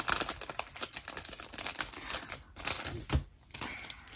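Thin clear plastic card sleeve crinkling as a photocard is worked out of it: a dense run of small crackles that thins out after about two and a half seconds, with a soft knock a little past three seconds in.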